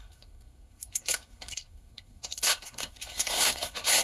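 Foil wrapper of a Pokémon booster pack crinkling and tearing open by hand, in scattered sharp rustles that grow denser in the second half.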